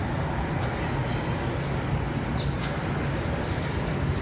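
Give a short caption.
Steady low rumble of distant city traffic.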